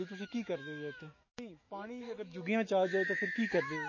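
People talking, with a sudden short drop-out and a click about one and a half seconds in. Near the end a high-pitched voice holds one drawn-out note, then slides down.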